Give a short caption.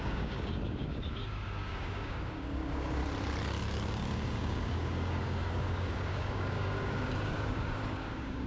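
Adventure motorcycle engine running under way on an off-road gravel track, its note rising and falling several times with the throttle.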